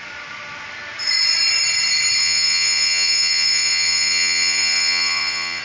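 Altar bell ringing: a bright cluster of high ringing tones starts suddenly about a second in, holds for some four seconds and fades near the end.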